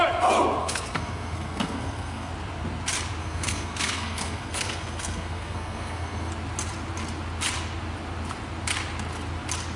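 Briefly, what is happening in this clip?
Rifle drill handling: sharp slaps and clacks of hands striking rifle stocks and slings as the squad moves its rifles, scattered irregularly over a steady low hum.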